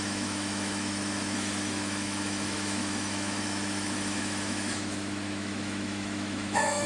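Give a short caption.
Large belt-driven machine powered by an electric motor running steadily: a low hum under a higher whine.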